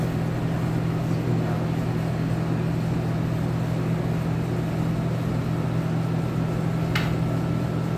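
Steady low machine hum, with one sharp click about six and a half seconds in.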